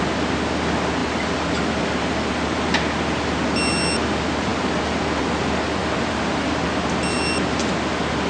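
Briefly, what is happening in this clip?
Click-type torque wrench tightening driveshaft flange bolts.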